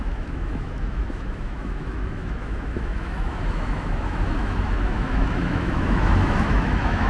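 City street traffic: a steady rumble of road noise, with a vehicle's engine and tyre noise growing louder through the second half as it comes closer.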